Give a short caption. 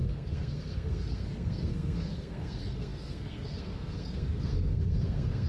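Outdoor mountain ambience.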